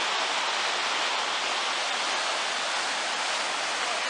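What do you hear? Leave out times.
Muddy floodwater rushing through river rapids over boulders: a steady, unbroken rush of white water.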